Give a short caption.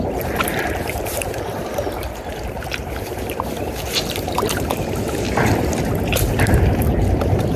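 Small sea waves lapping and sloshing against shoreline rocks, a steady low wash that swells and eases, with a few faint light clicks.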